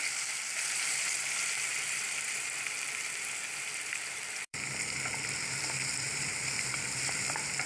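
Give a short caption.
Chopped onion, garlic, chilli flakes and curry leaves sizzling in hot oil with mustard seeds, the frying starting suddenly as they are tipped into the pan. It keeps going as the mixture is stirred with a wooden spoon, with a few light knocks of the spoon against the pan.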